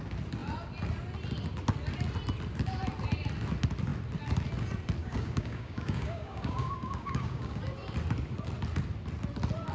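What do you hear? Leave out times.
Several basketballs being dribbled on a hardwood gym floor, with many irregular, overlapping bounces, and children's voices throughout.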